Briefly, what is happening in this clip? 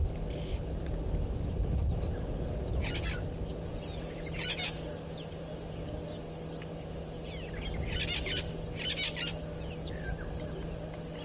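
Wild birds calling in short, repeated notes, in several separate bouts, over a steady low hum.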